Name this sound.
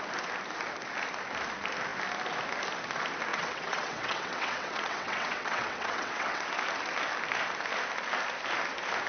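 applause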